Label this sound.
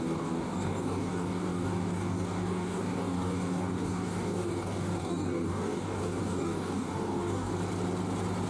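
tractor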